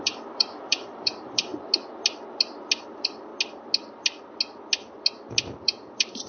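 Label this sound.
turn signal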